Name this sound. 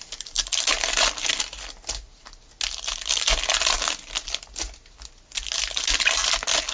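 card pack wrapper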